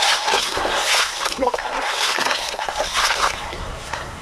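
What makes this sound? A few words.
stream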